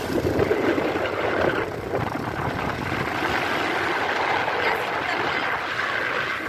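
Steady rush of wind and road noise from a moving vehicle on the road.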